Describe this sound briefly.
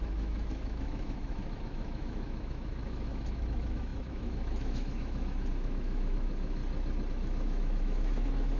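Zetor tractor's diesel engine heard from inside the cab, running steadily with slight swells in speed and loudness.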